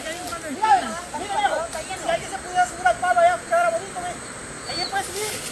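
People talking and calling out, quieter than the nearby speech, with the voices fading out near the end.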